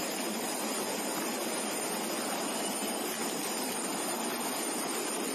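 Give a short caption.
Steady rush of white water cascading over boulders in a small waterfall.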